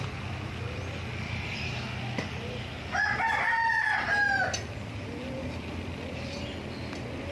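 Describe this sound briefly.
A rooster crowing.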